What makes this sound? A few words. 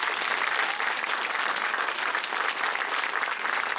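applause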